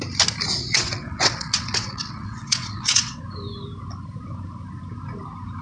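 Scattered sharp clicks and knocks of a phone being handled while walking, over a low background rumble, with a faint thin steady tone from about a second in.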